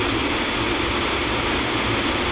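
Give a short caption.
Steady, unchanging hiss and low hum of line noise on a poor-quality phone conference-call recording.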